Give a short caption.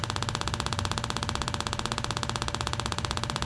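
A KTM 1190 Adventure stick ignition coil firing a spark plug over and over on a test bench: a steady, fast, even buzzing crackle of sparks.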